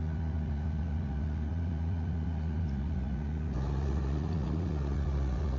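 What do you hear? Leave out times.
Diesel engines of heavy road-building machinery (a bulldozer and trucks) running steadily under work, their pitch stepping up and down now and then.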